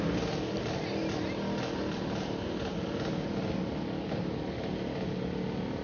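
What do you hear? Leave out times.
A car's engine passing close by.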